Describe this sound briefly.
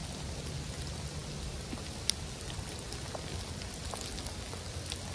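Steady rain falling, with scattered single drops tapping sharply close by and a low rumble that swells and fades.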